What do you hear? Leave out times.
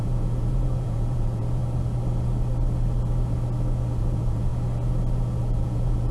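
A steady low hum with an even haze of noise above it, unchanging throughout, with no speech.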